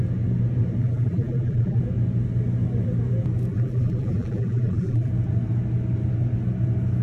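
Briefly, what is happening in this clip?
Steady low machine hum with an even drone, unchanging throughout.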